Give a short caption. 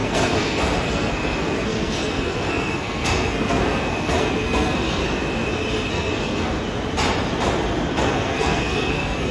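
New York City subway train running slowly through the station: a steady rumble and wheel noise.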